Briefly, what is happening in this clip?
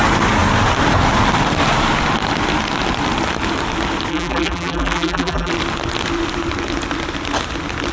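Steady rain with many drops ticking sharply and irregularly over the hiss.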